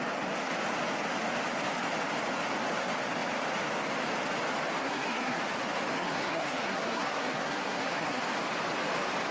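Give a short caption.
The River Enza in full flood: the steady, even rush of fast muddy floodwater.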